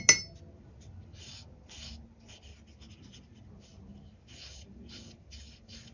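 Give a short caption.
Watercolour brush swishing across paper in a series of soft strokes.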